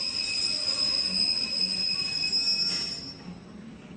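A Greater Anglia passenger train squealing as it moves slowly past the platform: a loud, steady, high-pitched wheel squeal that cuts off suddenly about three seconds in, leaving quieter low running noise.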